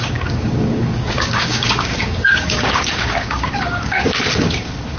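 Small dogs splashing and scrabbling in a shallow plastic tub of water: scattered, irregular splashes over a low background hum, with a few brief high squeaks among them.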